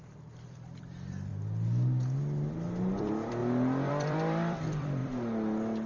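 Porsche 911 flat-six engine heard from inside the cabin, accelerating with the revs climbing steadily for about three seconds, then the revs drop near the end.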